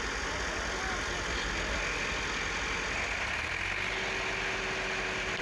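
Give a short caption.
Diesel engines of a wheeled excavator working its boom and bucket and a Massey Ferguson 260 tractor's three-cylinder diesel, running steadily together.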